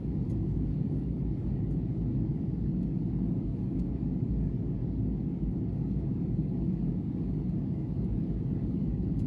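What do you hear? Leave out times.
Steady low rumble inside an Airbus A320-family airliner's cabin during descent: jet engine and airflow noise, even and unbroken.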